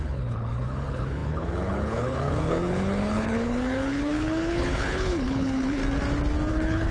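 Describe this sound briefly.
Motorcycle engine running at low revs.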